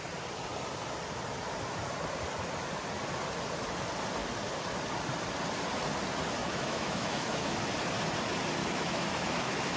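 Rushing water of a rain-swollen mountain stream, a steady hiss that grows gradually louder as it is approached.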